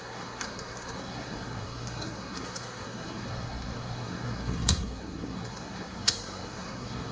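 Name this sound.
hand tools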